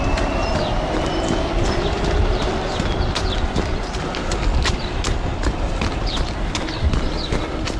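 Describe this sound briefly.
A runner's footfalls on a paved sidewalk in a steady rhythm, over the low hum of street traffic, with a vehicle engine passing.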